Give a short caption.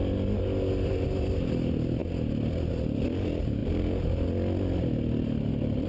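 KTM 530 four-stroke single-cylinder dirt bike engine running under load, its pitch rising and falling in steps as the rider works the throttle and gears.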